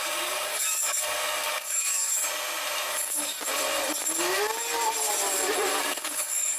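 Table saw running and cutting a groove into a small wooden block pushed across the blade on a sled. The sound starts abruptly just after the start, and around the middle the blade's pitch sags and recovers as it bites into the wood.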